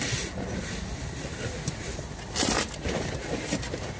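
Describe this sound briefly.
Spoon stirring chopped beef and vegetables in a metal camping pot, giving faint scrapes and scattered knocks.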